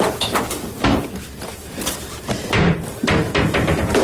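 Sharp wooden knocks and clacks from a wardrobe and shirt hangers as the shirts are pulled off the rail: about five hits, the loudest about a second in.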